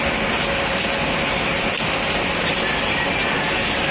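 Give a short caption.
Steady rain falling, with a few sharper drip ticks scattered through it.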